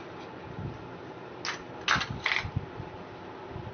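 Steel spoon clinking and tapping against ceramic bowls as spice paste is scraped off into a mixing bowl, with a quick cluster of about four sharp clinks around two seconds in.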